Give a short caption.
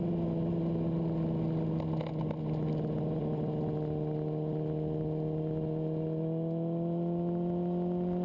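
Motorcycle engine running hard at a steady cruise, its note slowly rising.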